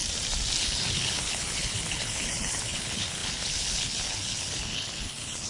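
Butter sizzling steadily in a ridged griddle pan on a portable gas camping stove, easing off slightly near the end.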